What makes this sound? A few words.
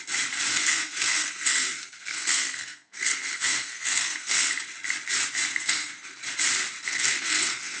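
electric motor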